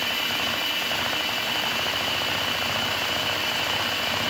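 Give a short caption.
A Lego vacuum engine running, driven by the suction of a vacuum cleaner whose steady high whine sits over the clatter of its plastic mechanism.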